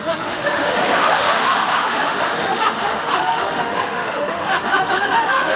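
Studio audience laughing: a steady wash of many voices laughing together.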